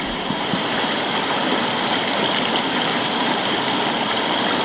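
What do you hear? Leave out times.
Rocky mountain river rushing over boulders and riffles.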